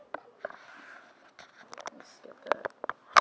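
A string of sharp clicks and knocks, the loudest about three seconds in, with voices in the background.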